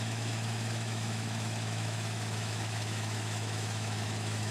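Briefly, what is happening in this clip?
Rolls-Royce Merlin Mk500 27-litre V12 aero engine running steadily on a test stand, turning its propeller.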